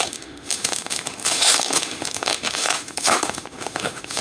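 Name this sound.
booster pack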